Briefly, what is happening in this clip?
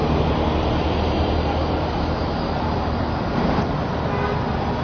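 Steady street traffic noise from motorcycles, scooters and auto-rickshaws running along a flooded road.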